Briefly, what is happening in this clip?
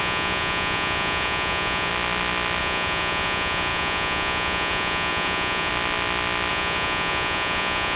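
Steady electrical hum with hiss, unchanging throughout, with no other sound on top.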